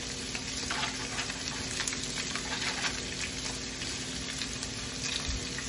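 Raw shrimp frying in garlic butter in a large pan, with eggplant frying in a second pan: a steady sizzle with a few light ticks.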